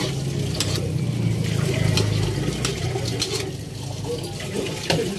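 A metal spoon stirring string beans and dried anchovies in a wok of sauce, with sharp clinks and scrapes of metal on metal every second or so over a steady sizzle.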